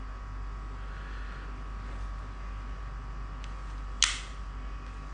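Handling noise from a small baitcasting fishing reel over a steady background hum: a faint tick about three and a half seconds in, then a short, sharper scraping click just after.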